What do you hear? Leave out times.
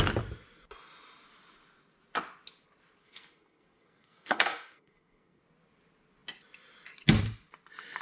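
Several separate knocks and clunks of metal jack parts being handled and set down on a workbench.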